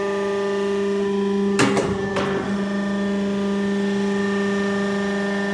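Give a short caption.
Z purlin roll forming machine running with a steady mechanical and hydraulic hum. Four sharp metallic bangs ring out at irregular intervals.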